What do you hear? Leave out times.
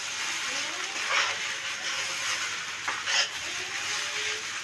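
Rice vermicelli sizzling in oil in a wok as it is stirred and tossed with a metal utensil, a steady frying hiss with scrapes and a couple of sharper clinks of the utensil on the pan.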